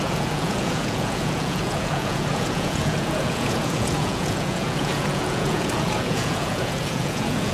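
Steady background hubbub of a busy exhibition hall: an even wash of crowd noise with no single sound standing out.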